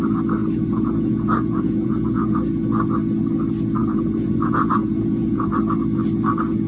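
Pelikan M400's extra-fine 14K gold fountain pen nib scratching faintly across legal-pad paper in quick, irregular short strokes as letters are written, over a steady low hum.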